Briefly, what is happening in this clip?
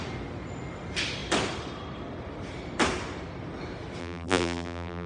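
Sneakers landing on the floor during jump squats.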